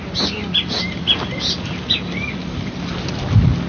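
Several short, high bird chirps in quick succession, then a dull low thump about three and a half seconds in.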